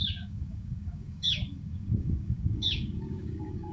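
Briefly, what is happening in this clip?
Eurasian tree sparrows chirping.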